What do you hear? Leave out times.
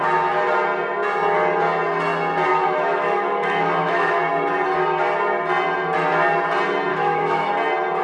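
Swinging bronze church bells ringing together in the belfry, heard close up: a continuous, dense peal of overlapping strikes with many tones sounding at once.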